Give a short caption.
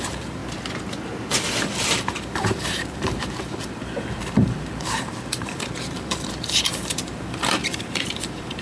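Football trading cards being handled: faint sliding and rustling as cards are flipped through, with a few sharp clicks and taps.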